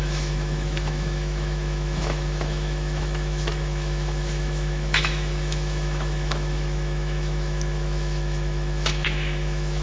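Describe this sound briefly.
Hushed snooker arena under a steady low electrical hum.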